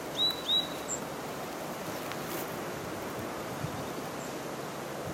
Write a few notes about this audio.
field recording in the forest behind the Hiukkavaara school, in collaboration with Hiukkavaaran koulu